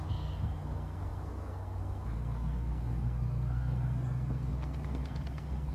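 Ducks quacking on a pond, with a short run of quacks near the end, over a steady low hum.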